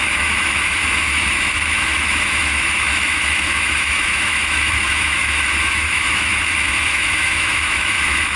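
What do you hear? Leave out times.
Steady wind and road noise from a camera riding along an asphalt highway: an unbroken rushing hiss with a low rumble beneath.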